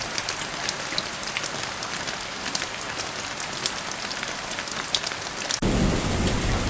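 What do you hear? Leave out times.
Heavy rain falling into standing water, a dense steady hiss dotted with many small splashing drop impacts.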